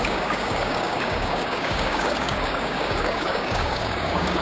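Shallow, clear mountain river running over stones and pebbles: a steady rush of flowing water.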